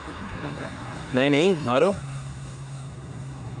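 Steady road traffic noise with a low, even engine hum that strengthens about a second in, and a short vocal outburst cutting through briefly in the middle.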